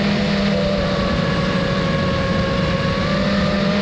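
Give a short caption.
FPV quadcopter's brushless motors and propellers whining steadily, heard from the on-board camera.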